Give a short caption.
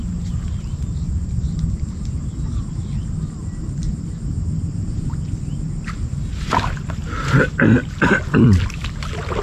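Water sloshing and splashing as a person wades and works in knee-deep floodwater.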